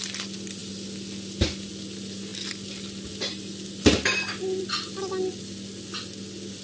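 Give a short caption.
Rice frying in a nonstick pan, stirred and scraped with a wooden spatula, with scattered light clicks.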